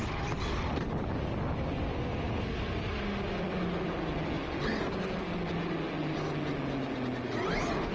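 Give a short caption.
Onboard sound of a Traxxas E-Revo 2 electric RC monster truck driving over cobblestones: a steady rumble of tyres and chassis rattle.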